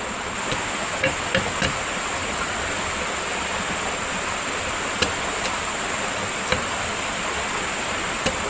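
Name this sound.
knocking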